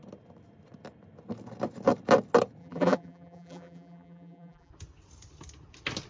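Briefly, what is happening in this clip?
Hands handling loose electrical wiring and plastic cable ties: rustling and scraping broken by irregular sharp clicks and knocks.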